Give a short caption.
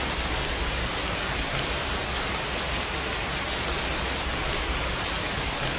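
Heavy rain falling, a steady, even hiss with no letup.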